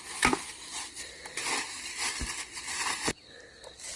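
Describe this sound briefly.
Metal hoe blade chopping into dry, clumpy soil.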